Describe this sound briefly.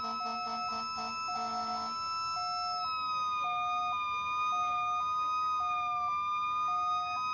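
Emergency vehicle sirens sounding together.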